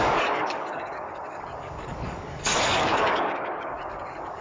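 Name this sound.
gunshot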